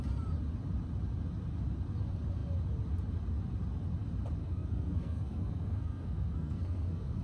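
Airbus A380 cabin noise in the climb: a steady low rumble of engines and airflow heard from a window seat inside the passenger cabin.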